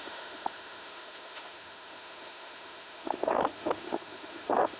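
Jeep Cherokee XJ bogged in mud, its engine running at a low steady drone while the wheels spin and fling mud. Short bursts of splattering mud and knocks come a little past three seconds in and again near the end.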